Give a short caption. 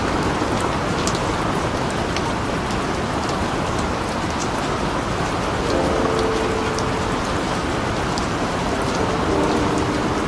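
Recorded steady rain: an even hiss with scattered sharp drop ticks.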